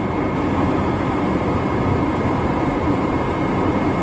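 Steady cockpit noise of a Hawker 850XP twin-turbofan business jet on approach: the rush of air past the airframe and the hum of the engines, with a thin steady high whine over it.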